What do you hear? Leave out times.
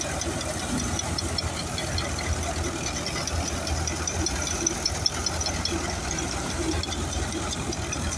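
Massey Ferguson 7250 tractor engine running steadily under load, driving a thresher as wheat sheaves are fed in. The engine's drone mixes with a fast, even clatter from the threshing machine.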